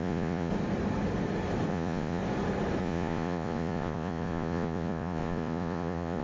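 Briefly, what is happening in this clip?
Steady drone of road and engine noise heard from inside a moving car's cabin, a continuous low hum under an even rushing hiss.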